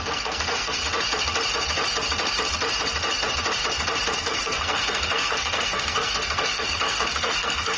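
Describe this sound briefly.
Electric starter motor cranking a 113 cubic inch motorcycle V-twin with its spark plug wires off, so the engine turns over without firing.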